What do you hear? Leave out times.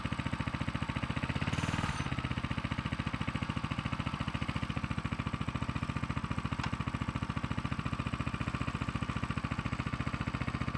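Coleman CC100X mini bike's 99cc single-cylinder four-stroke engine running at a steady idle, freshly started.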